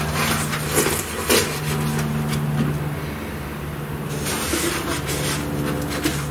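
Rustling and crinkling of packing material and cardboard as hands rummage inside a cardboard shipping box, with a few sharp crackles over a steady low hum.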